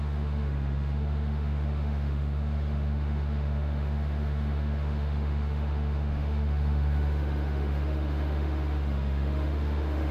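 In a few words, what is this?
tractor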